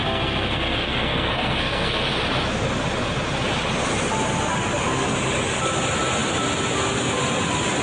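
Floodwater pouring through a dam's open spillway gates: a steady roar of churning water.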